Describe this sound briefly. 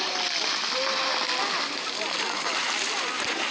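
Steady rush of running or splashing water, with people talking in the background.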